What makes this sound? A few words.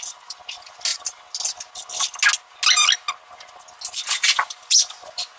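projection screen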